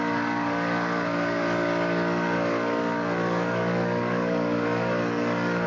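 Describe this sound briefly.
Engine of a supercharged Holden burnout car held at high revs while its rear tyres spin, the pitch wavering up and down as the throttle is worked. It stays loud and unbroken throughout.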